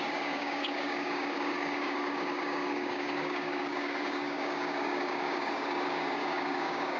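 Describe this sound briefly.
Hurco BMC20 CNC vertical machining center's spindle running at speed: a steady, super quiet hum with a few low, even tones and a hiss over it.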